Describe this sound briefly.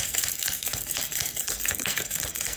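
A deck of tarot cards being shuffled by hand.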